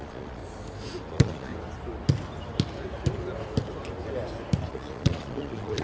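A football being kicked back and forth in quick passes: a run of sharp thuds about twice a second, starting about a second in.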